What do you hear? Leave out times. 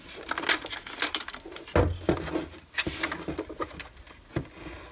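A Polaroid Amigo 620 instant camera being handled, with scattered plastic clicks and snaps from its film door and body.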